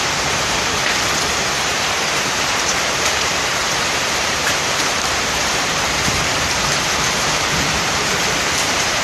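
Steady rain falling during a thunderstorm, an even hiss, with one sharp tick about a second in.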